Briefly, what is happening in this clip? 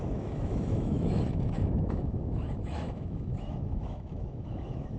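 Wind buffeting the camera's microphone, a steady low rumble with some scattered rustling.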